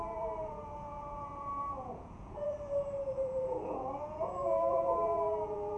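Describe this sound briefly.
Two huskies howling together in long, wavering howls that overlap at different pitches.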